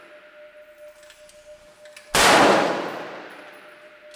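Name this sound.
rifle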